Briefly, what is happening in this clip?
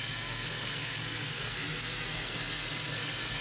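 Half-inch Kennametal HARVI III carbide end mill roughing Monel 400 at full depth on a CNC mill, with coolant spraying over the cut: a steady cutting sound with a thin, steady high tone and no chatter. It is a stable cut that sounds perfect.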